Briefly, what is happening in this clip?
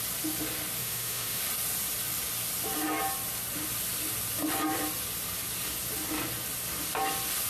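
Sliced onions frying with a steady sizzle in a skillet, stirred with a wooden spoon that knocks and scrapes against the pan now and then.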